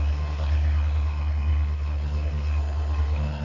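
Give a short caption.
EMD GP40-2LW diesel locomotive running light and pulling away along the track. Its turbocharged V16 gives a heavy low rumble under a steady high whine.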